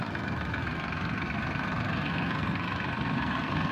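Sonalika DI 750 tractor's diesel engine running steadily at low speed as it pulls a tipping trailer.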